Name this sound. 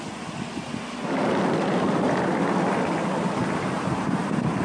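truck engine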